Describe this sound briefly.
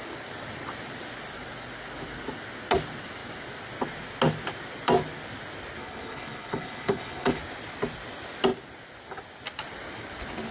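Irregular sharp knocks or chopping strikes, a dozen or so at uneven intervals.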